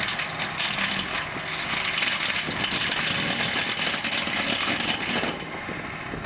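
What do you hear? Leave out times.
Fendt 942 Vario tractor running under load while its Bugnot stone crusher grinds and smashes rock, a loud steady grating din over the engine.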